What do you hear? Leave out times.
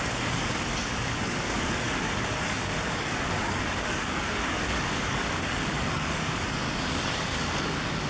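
Steady rushing noise of typhoon wind and rain over a waterlogged city sidewalk, with road traffic running underneath.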